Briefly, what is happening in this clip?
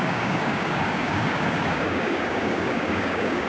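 Steady heavy rain, an unbroken hiss of falling water that shifts slightly in level a few times.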